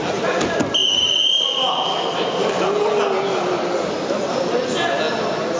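Wrestlers' bodies thudding onto the mat in the first second. A referee's whistle then sounds once, a steady shrill note lasting about a second, as the action is stopped. Voices in the hall run underneath.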